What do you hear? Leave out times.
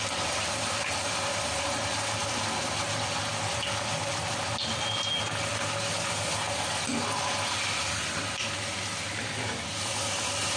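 Rice-flour coconut poori deep-frying in hot oil.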